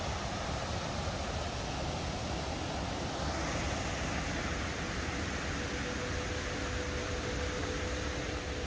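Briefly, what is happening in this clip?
Rushing stream water.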